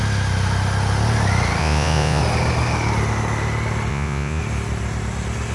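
Two adventure motorcycles, a BMW GS and a Triumph Tiger, pulling away and riding off, their engines rising as they move off and then gradually growing quieter as they go.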